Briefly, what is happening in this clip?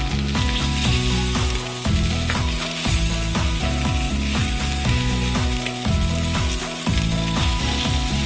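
Pork-wrapped chikuwa rolls sizzling as they fry in oil in a square pan.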